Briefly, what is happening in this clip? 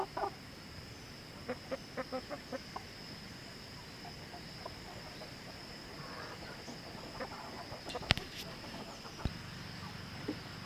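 Domestic hens clucking.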